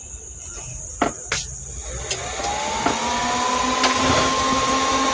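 Soundstandard CA20 power amplifier powering up: two sharp clicks, then its cooling fan spins up with a rising whine that levels off, joined by a steady low hum and air noise about three seconds in, with another click or two.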